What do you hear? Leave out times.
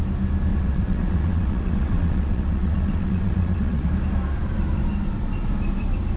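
Cabin sound of a 2004 Gillig Advantage transit bus under way: engine and drivetrain running steadily.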